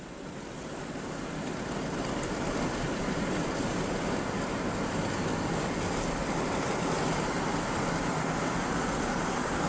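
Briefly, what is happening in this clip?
Steady road and wind noise of a car driving along, heard from inside the car.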